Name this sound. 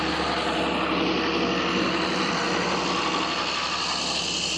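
vehicle engine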